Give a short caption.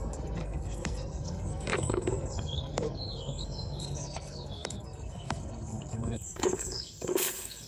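Birds chirping in an olive grove, with scattered light knocks and clicks.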